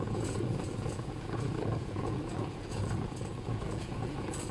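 Shopping cart rolling over a smooth concrete store floor: a steady low rumble from the wheels with scattered light rattling ticks, over the hum of a large store.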